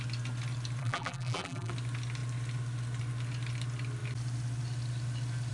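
Lumpia (spring rolls) frying in hot oil in a pan: a steady sizzle with fine crackling, over a steady low hum. Two sharp clicks come a little over a second in.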